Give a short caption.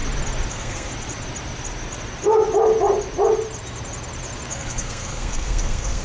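Dogs barking in several short bouts.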